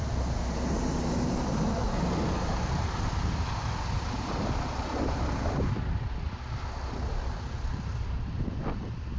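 Heavy-duty diesel truck engines running at idle close by: a loud, steady low rumble.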